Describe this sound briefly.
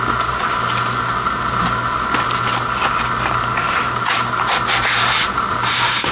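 Cardboard record jacket and a vinyl LP in its black inner sleeve being handled and slid out: papery rustling and scraping.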